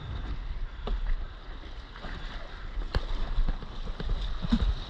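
Stand-up paddleboard being paddled through small surf: wind rumbling on the action camera's microphone over water sloshing and slapping against the board. Three sharp knocks come through, about one, three and four and a half seconds in.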